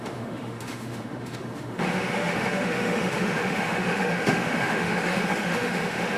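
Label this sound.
machine hum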